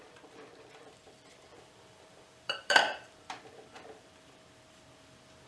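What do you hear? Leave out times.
Kitchenware being handled while sauerkraut is packed into a stoneware crock: a wooden stick working shredded cabbage, and a glass jar of water set on top as a weight. Scattered knocks and clinks of glass against ceramic, two short scraping bursts, and a quick run of light ticks.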